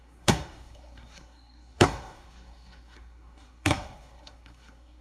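Slab of clay thrown down flat onto a worktable three times, each a sharp slap about one and a half to two seconds apart. The throwing stretches and compresses the clay into a thin slab.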